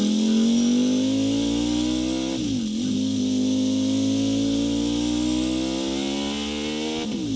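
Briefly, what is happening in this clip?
Ducati Streetfighter V4's 1103 cc Desmosedici Stradale V4 engine revving through Mivv X-M1 slip-on silencers. Its pitch climbs slowly.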